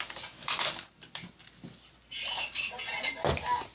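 Handling noise of plastic bottles and cups being picked up and knocked on a counter: light rustles with two sharper clicks, one about a second in and one near the end.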